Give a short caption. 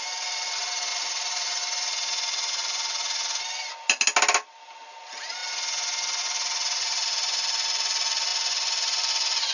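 Cordless drill boring into a raw carrot.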